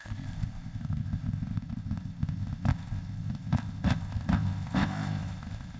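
KTM Duke 890 R's parallel-twin engine idling, then blipped five times in quick succession. Each throttle blip is a sharp bark that rises and falls back to idle.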